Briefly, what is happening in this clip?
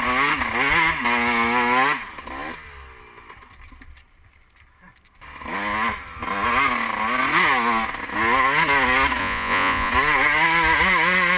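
Dirt bike engine revving up and down hard while climbing sandy hills.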